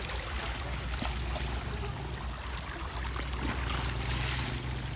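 Steady low wind rumble on the microphone over water washing against the shoreline rocks.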